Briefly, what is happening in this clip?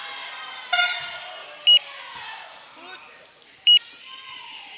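Players and bench in a sports hall shouting and cheering together through a volleyball rally.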